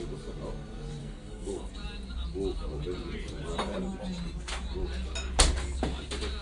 Hamburg, Reeperbahn - Cafe Möller
cafe bar, familiar atmosphere, people having breakfast, dinner or beer.
Hamburg, Germany